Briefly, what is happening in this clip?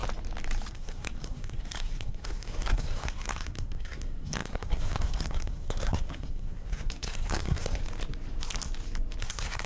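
Plastic sleeve pages in a ring binder crinkling and rustling as they are turned and handled by hand, with irregular crackles throughout.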